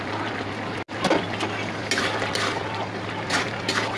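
A spatula stirring and scraping chunky potato curry in an aluminium kadai, knocking on the pan's side in several sharp clanks, the loudest about a second in. A low steady sizzle of the simmering pan runs underneath.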